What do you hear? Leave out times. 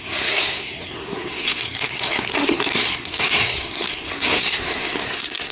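Footsteps through dry leaf litter and undergrowth, with leaves and fronds rustling and crackling irregularly against the legs and camera.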